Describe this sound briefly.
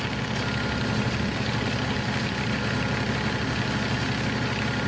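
Tractor engine running steadily while powering an AFT 100 trencher.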